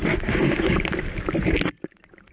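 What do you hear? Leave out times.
Water sloshing against a camera held just under the lake's surface as a striped bass is released by hand.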